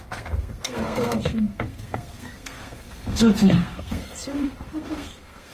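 Voices speaking in short phrases, with a few light knocks and clicks between them.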